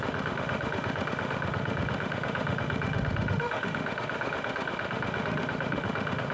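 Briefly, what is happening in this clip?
Kubota ZT155 power tiller's single-cylinder diesel engine running with a rapid, steady chug.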